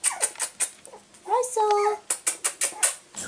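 Cavapoo puppy giving a short whine about one and a half seconds in, among quick clicks and taps of puppy claws on a hardwood floor.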